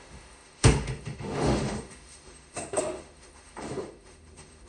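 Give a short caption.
Wooden kitchen cabinet door and drawer being shut and opened: a series of knocks and clunks.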